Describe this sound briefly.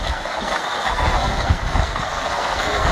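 Water gushing steadily into a concrete tank, churning the surface white, with splashing from children swimming in it.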